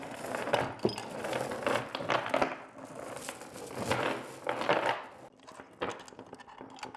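Steel chain of a hand lifting hoist rattling and clinking as it is untangled by hand: a busy, irregular clatter that thins out after about five seconds.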